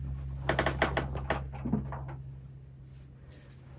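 Plastic clicks and rattles from a G.I. Joe toy boat with loose action figures inside as it is handled and moved. A quick run of clicks comes about a second in and a few more around two seconds, over a steady low hum.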